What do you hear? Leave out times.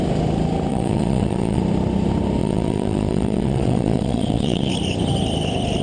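Racing go-kart engine heard from the driver's seat, running hard, its pitch rising and falling again and again as the kart slows for corners and accelerates out of them.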